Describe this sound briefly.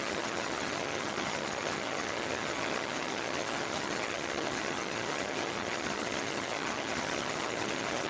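Heavy rain pouring steadily onto garden foliage and a wet paved yard, an even hiss with no breaks.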